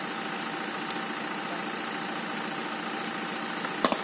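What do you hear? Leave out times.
Van engine idling steadily.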